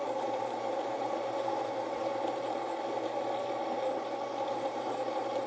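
Baratza Encore ESP burr grinder running steadily: its slow 550 RPM DC motor turning 40 mm steel conical burrs as they grind coffee beans into the dosing cup, a constant whir.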